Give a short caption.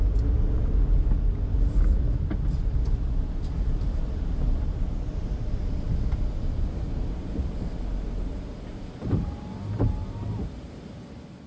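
Daihatsu Mira Tocot heard from inside the cabin: a steady low engine and road rumble while driving.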